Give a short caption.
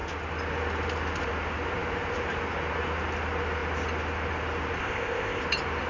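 Steady cabin noise inside an Airbus A321 airliner: a constant roar of engines and airflow with an even low hum and a steady drone running underneath.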